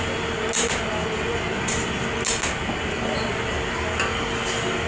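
TIG welding torch striking its arc in short pulses: sharp clicks in two close pairs and one fainter click later, over a steady hum.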